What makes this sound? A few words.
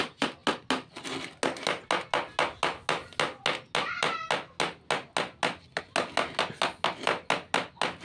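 spray bottle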